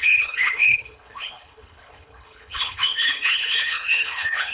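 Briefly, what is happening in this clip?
Rosella parakeets in a wire cage flapping their wings and giving short, high chirps in scratchy bursts, with two quieter pauses in between.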